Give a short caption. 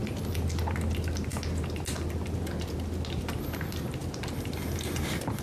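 A kitten eagerly licking and biting a lickable paste treat squeezed from its tube: faint, irregular wet smacking and clicking of tongue and teeth on the paste and the plastic.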